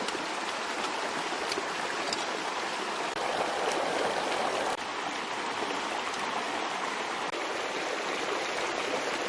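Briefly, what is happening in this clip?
Steady rush of a stream flowing over rocks.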